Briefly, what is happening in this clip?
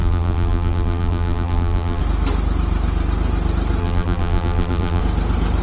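Allis-Chalmers 5050 diesel tractor engine running steadily at low throttle as the tractor backs up slowly.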